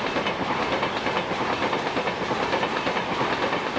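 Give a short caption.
WDP4D diesel locomotive sounding its horn in three blasts as it approaches at speed, the third blast the longest.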